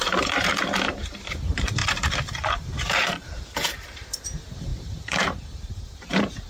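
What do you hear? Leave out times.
Stiff clear plastic packaging of a set of drill bits being crinkled, bent and torn open by gloved hands, with a run of sharp snaps and cracks as the plastic gives, the loudest about a quarter of a minute in. A steady low rumble runs underneath.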